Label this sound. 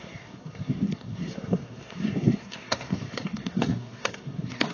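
thuds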